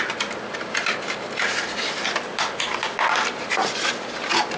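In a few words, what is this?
clicks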